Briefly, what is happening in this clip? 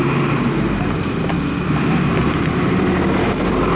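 Busy street ambience.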